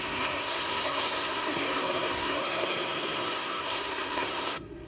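Electric hand mixer running steadily, its beaters whipping egg yolks in a stainless steel bowl. Its whine rises slightly in pitch in the first second, then holds. The motor cuts off abruptly near the end.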